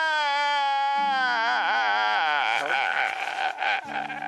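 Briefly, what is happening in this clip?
A man wailing in a long, drawn-out cry with low sustained notes beneath.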